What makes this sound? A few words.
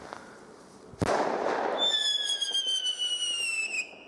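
firecracker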